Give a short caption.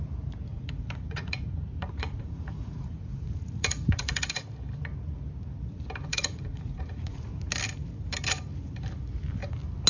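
Small steel hardware clinking: mounting bolts, washers and a socket tool knocked together and handled in gloved hands.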